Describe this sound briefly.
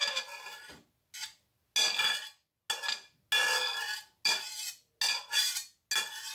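Metal spatula scraping and knocking against a stainless steel pan while stir-fried food is scooped out onto a plate: a quick run of scrapes and clanks with a metallic ring.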